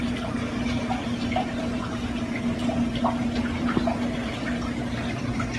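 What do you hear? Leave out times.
Water circulating in a 240-gallon reef aquarium: a steady trickle and splash of moving water with a constant low electrical hum from the pumps, and small scattered drips.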